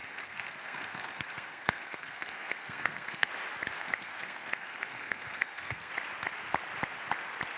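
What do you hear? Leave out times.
Audience applauding steadily, a dense wash of clapping with individual sharp claps standing out.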